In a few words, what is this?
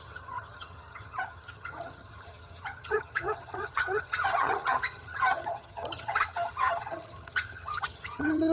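turkey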